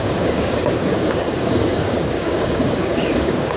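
A river flowing steadily over its bed, with one sharp click about half a second in.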